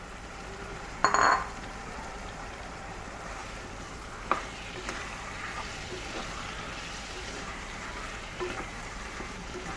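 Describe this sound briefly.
Dried Bombay duck (loitta shutki) and spices frying in oil in a pan, sizzling steadily.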